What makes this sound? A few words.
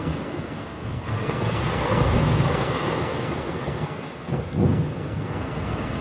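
ocean waves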